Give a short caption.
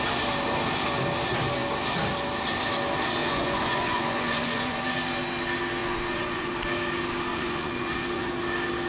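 Peerless vertical band saw running, a steady machine hum with several held tones.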